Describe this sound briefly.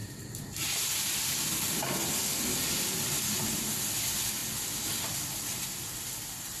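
Potato pancakes frying in hot sunflower oil in a frying pan, with small clicks of the wooden spatula.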